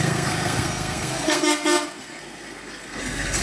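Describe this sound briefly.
Heavy trucks driving past with a low engine rumble.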